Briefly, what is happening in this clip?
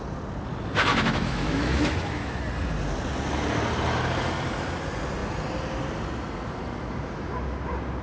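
A car driving past.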